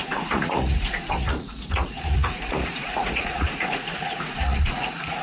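Water lapping and splashing quietly against the hull of an aluminium fishing boat, with irregular light ticks and a few soft low knocks.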